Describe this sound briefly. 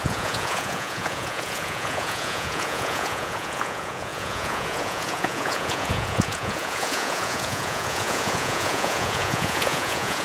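Small wind-driven waves lapping and breaking along the shoreline, mixed with a steady rush of wind, and a few faint clicks scattered through.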